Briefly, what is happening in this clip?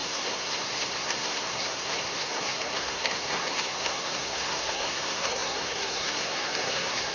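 A 3D-printed phone slider's carriage moving slowly along its rail.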